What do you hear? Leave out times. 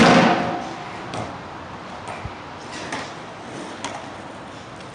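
Skateboard wheels rolling slowly on concrete.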